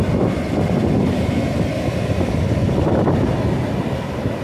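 Wind buffeting the phone's microphone in an uneven, gusty low rumble, over surf breaking on the shore.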